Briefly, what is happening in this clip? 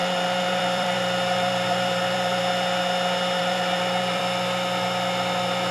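Electric heat gun running steadily, its fan motor giving an even whine over a rush of air as it blows hot air onto a small camera lens to soften the glue holding the lens's filter glass.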